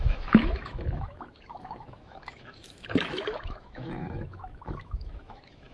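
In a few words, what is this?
canoe paddling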